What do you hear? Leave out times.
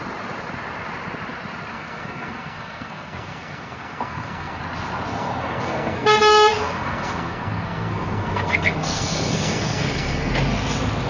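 Trucks in a convoy driving past one after another, engine and tyre noise swelling and fading with each pass.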